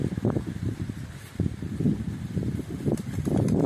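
Wind rumbling on the microphone in uneven gusts, with a few sharper thumps.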